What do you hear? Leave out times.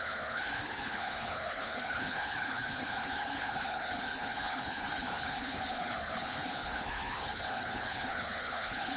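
FPV drone's brushless motors and propellers whining, picked up by the camera on board the drone.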